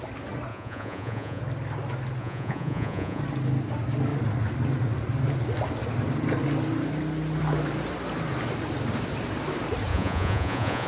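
Floodwater splashing and sloshing, getting louder toward the end, with a steady low hum underneath.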